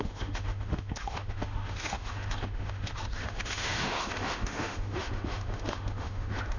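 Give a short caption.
Soft freezer frost crunching, close-miked, as it is bitten, chewed and squeezed in the hand: a dense, irregular run of crisp crunches and crackles, with a steady low hum underneath.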